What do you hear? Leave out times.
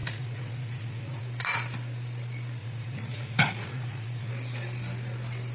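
Cutlery and hands clinking and tapping on a ceramic plate while a wrap is filled.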